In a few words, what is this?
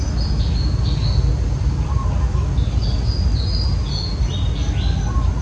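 bird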